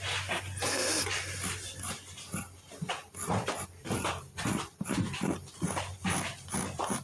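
A dog panting and sniffing in quick, uneven breaths, about two or three a second, with a longer, louder huff about half a second in.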